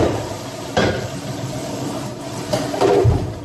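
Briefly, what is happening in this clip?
Kitchen tap running into the sink while things are rinsed, with a few sharp clatters of dishes knocking against the sink.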